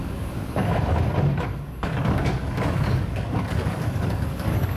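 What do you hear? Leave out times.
Sumitomo SH240 hydraulic excavator running under load as its demolition grapple tears apart a subway car body. A steady engine rumble is broken by repeated loud bursts of metal crunching and scraping, and a high whine rises and falls over and over.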